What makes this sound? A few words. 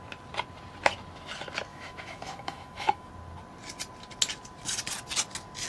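handling noise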